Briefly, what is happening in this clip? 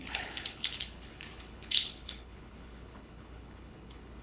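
Shell of a cooked tiger prawn crackling as it is peeled off by hand.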